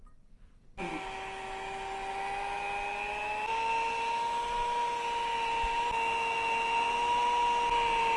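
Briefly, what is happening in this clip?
Small electric kitchen motor running steadily while the pizza dough is mixed and kneaded.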